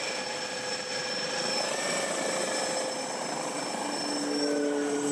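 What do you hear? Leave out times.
Electra One electric light aircraft taxiing.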